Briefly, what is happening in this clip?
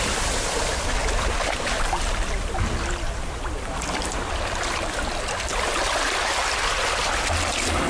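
Ocean waves and wind, with a few swells surging up and falling away.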